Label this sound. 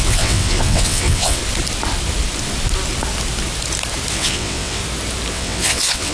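dog chewing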